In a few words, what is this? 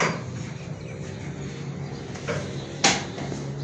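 knock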